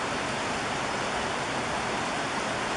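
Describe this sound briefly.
Heavy rain pouring steadily.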